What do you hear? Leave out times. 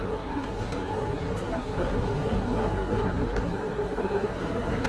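Cabin noise of the Yörük 4x4 armoured vehicle on the move.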